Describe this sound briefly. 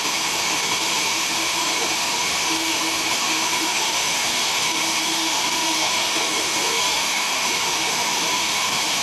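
A machine running steadily: an even whir and hiss with a few constant tones, never changing.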